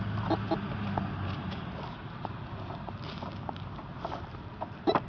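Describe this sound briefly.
Radio Shack metal detector giving short, sharp beeps as its search coil sweeps over mulch.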